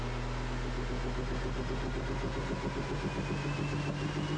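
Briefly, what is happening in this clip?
Pro stock pulling tractor's diesel engine running hard under load while it pulls the sled.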